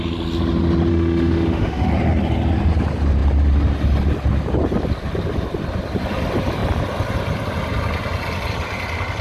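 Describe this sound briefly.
Cars driving past one after another, engines running and pulling away, with the sound cutting abruptly from one car to the next several times.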